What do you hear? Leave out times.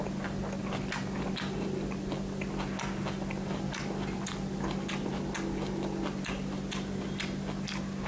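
A person chewing crispy fried chicken close to the microphone.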